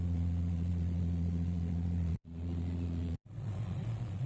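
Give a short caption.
Ferry bumboat's diesel engine running steadily under way, a deep drone, with wind buffeting the microphone and the rush of the wake.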